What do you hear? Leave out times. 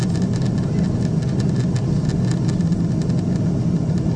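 Steady cabin noise of a Boeing 777-200 in flight, heard from a window seat: a constant low rumble of the engines and rushing air.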